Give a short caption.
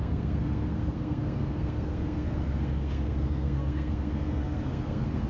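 A boat's engine running steadily at the pier, a low drone with a steady hum in it, with some wind on the microphone.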